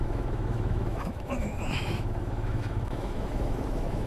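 Royal Enfield Himalayan 411 single-cylinder motorcycle engine running while riding on a rough road, with wind buffeting the microphone.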